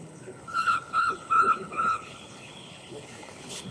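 An animal giving four short, high-pitched calls in quick succession, each rising and then falling in pitch, starting about a second in.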